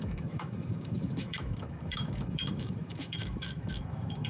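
Ratchet wrench clicking irregularly, with light metallic clinks, as the power steering belt's mounting bolts are loosened to slacken the belt.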